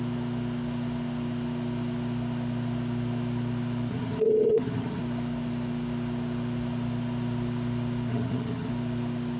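A steady low electrical hum with one short, loud, pure beep tone about halfway through.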